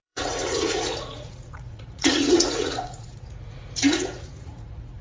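A tabby cat standing on a toilet rim meows loudly twice, about two and four seconds in, over a steady rush of water from the flushing toilet.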